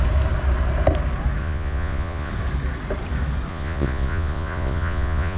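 Steady wind rumble on the microphone of a moving bicycle, with ducks quacking at the pond: a run of short quacks in the second half.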